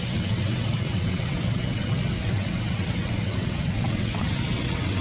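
Steady background noise: a low rumble under an even hiss, with no distinct event.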